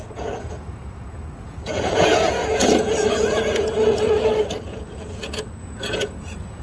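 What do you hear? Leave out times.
Electric motor and geared drivetrain of an RC rock crawler, whining in two bursts as it climbs over rocks.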